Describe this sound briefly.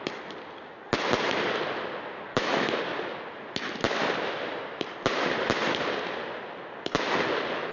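Fireworks finale.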